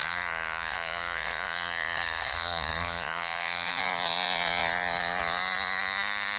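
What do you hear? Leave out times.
Tiny model engine of a Cox Command Jeep running steadily at high revs, a high buzzing whine whose pitch wavers slightly as the jeep drives along.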